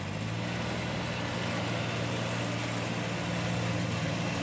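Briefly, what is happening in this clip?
Shibaura 1,131cc diesel engine of a Hustler Z zero-turn mower running steadily at idle.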